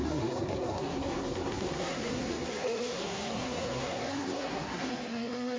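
Two drag-racing cars launching off the start line at full throttle. The engine note sweeps sharply up right at the launch, then keeps climbing through the gears, dropping in pitch at each of several upshifts.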